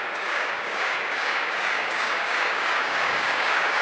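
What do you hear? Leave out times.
Arena crowd clapping with a dense wash of crowd noise, growing a little louder.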